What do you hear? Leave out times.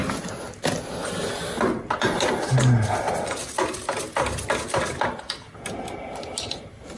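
Hand tools and burner parts being handled: scattered clicks, clinks and small knocks at irregular intervals, with clothing rustle in between.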